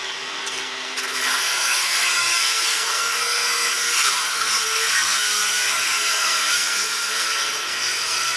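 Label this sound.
angle grinder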